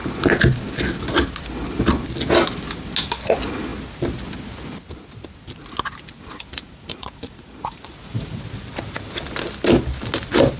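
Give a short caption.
Thick pink slime being squished and pressed by hand, making sharp crackling pops and sticky tearing sounds.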